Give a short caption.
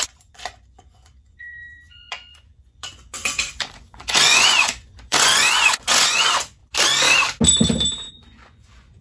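Cordless power driver spinning out valve-cover bolts in short whirring runs, each rising and falling in pitch.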